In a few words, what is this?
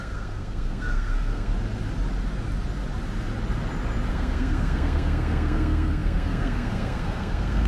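vehicle engine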